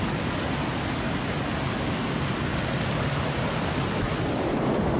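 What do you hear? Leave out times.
Mountain stream rushing over rocks and small cascades, a steady rush of water.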